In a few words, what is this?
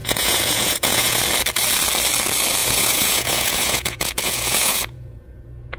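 welder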